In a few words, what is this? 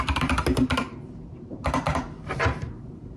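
mechanical keyboard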